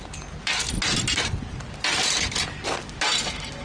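Hammer knocking glassy slag off a freshly poured and cooled smelt on a steel plate. About half a dozen irregular strikes, each with a sharp crack and a glassy clink as the slag breaks.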